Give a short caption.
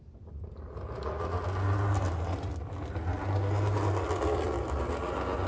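HO-scale Bowser PCC streetcar running along the layout track, its small motor and freshly rebuilt gear drive, which had been seized, giving a steady mechanical whir.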